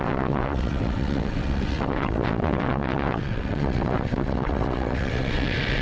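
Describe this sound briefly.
Wind buffeting the microphone while riding a motorcycle, with engine and road rumble underneath.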